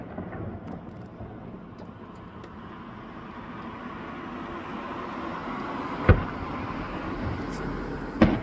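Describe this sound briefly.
Distant fireworks bursting.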